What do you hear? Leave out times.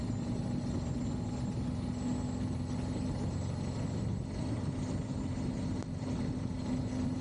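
Honda XL Varadero V-twin motorcycle running steadily on the move, with low wind noise on the microphone.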